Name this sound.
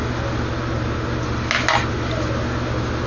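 spatula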